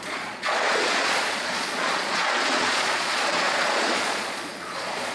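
Swimming-pool water splashing and surging as a person moves through it. It starts suddenly about half a second in, is loudest halfway through, then dies away.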